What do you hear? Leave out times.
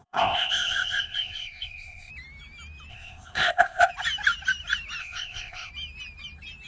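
People laughing.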